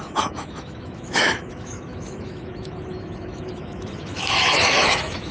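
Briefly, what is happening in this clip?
A man's sharp gasps and heavy breaths of effort as he strains against a hard-fighting fish.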